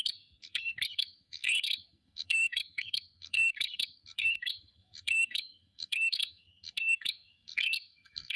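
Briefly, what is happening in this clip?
Ashy tailorbird (prenjak kepala merah) giving its aggressive fighting call.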